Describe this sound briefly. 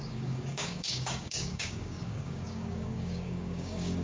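A mixer's removed metal bottom cover set down with a knock.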